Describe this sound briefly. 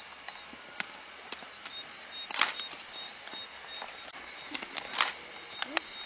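Spotted hyenas feeding on a carcass: sharp cracks and crunches of tearing flesh and bone.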